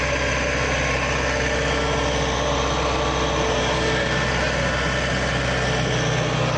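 Heavy diesel engine running steadily at low revs, a deep even hum that swells slightly in its low notes near the end.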